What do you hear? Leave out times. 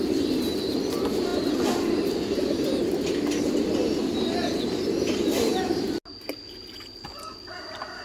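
A loft full of pigeons cooing together in a dense, continuous chorus.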